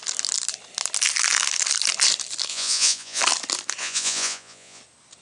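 Crinkling of a Pokémon booster pack's foil wrapper as it is opened and the cards are pulled out. The crackle is dense and full of clicks, and it stops about four and a half seconds in.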